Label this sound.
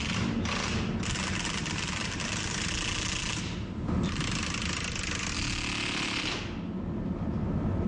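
impact wrench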